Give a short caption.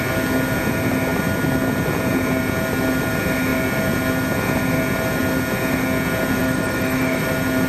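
Twin 2212 1100KV brushless motors with APC 8x6 propellers on a Sonicmodell Binary model plane at steady cruise.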